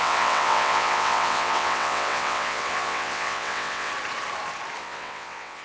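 Hall full of schoolchildren applauding at the end of a presentation, the clapping loudest at first and fading away toward the end.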